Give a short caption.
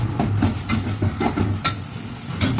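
Metal spoon stirring chopped banana flower in a metal pan, clinking and scraping against the pan in irregular strokes.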